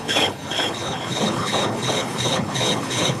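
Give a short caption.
Machine tool cutting a steel compressor crankshaft.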